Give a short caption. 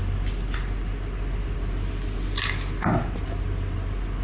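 A tin can used as a cutter knocking and tapping a few times on a wooden board as it is pressed through rolled dough.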